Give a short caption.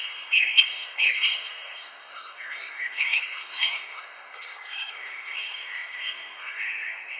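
Songbirds chirping and singing in many short, repeated calls.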